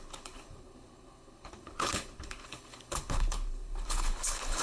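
Hands handling stiff planner covers and a spiral-bound planner in a box: a few light clicks, a sharp tap about two seconds in, more clicks, then crinkling of the plastic wrapping around the planner for the last second and a half or so.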